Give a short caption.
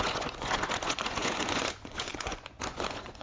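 Clear plastic wrapping crinkling and rustling as it is worked off a shotgun barrel by hand, on and off with short pauses.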